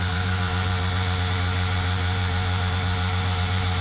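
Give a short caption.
Yamaha MT-15's 155 cc single-cylinder engine held at steady high revs during a burnout, the rear tyre spinning on the road.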